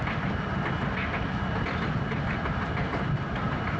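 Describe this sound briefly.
R32 subway train running at speed on elevated track, heard from inside the front car. A steady rumble of wheels on rail is broken by irregular clicks and knocks over rail joints, with a thin steady whine above it.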